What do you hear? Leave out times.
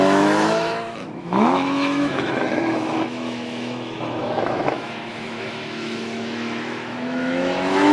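Porsche Boxster GTS's 3.4-litre flat-six engine being driven hard, the revs climbing and dropping several times with quick, sharp sweeps in pitch at the gear changes and throttle blips.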